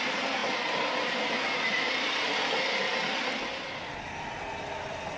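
Battery-powered ride-on toy tank driving on a hardwood floor: its electric drive motors and gearboxes whine and grind steadily. About three seconds in, this gives way to the quieter whir of an electric ride-on toy car with its plastic wheels rolling over paving.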